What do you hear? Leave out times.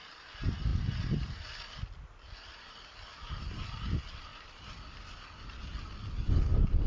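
Ice auger boring a hole through thick lake ice, a steady grinding scrape.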